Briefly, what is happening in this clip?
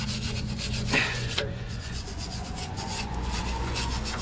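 Hand wire brush scrubbing in quick back-and-forth strokes over a freshly stick-welded steel shock mount, cleaning slag and spatter off the bead.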